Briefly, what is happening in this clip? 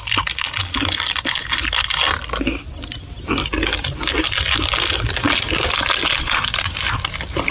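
Plastic snack wrapper crinkling as it is handled, with crunchy chewing: a dense, uneven run of small crackles and clicks.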